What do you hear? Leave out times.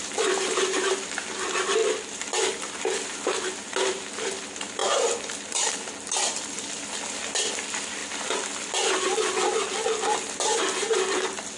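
Eggs sizzling in hot oil in a wok, scrambled with a metal spatula that scrapes and knocks against the pan.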